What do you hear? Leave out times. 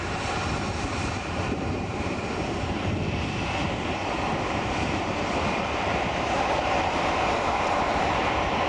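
Jet airliner engines running: a steady, continuous rushing noise that slowly grows louder.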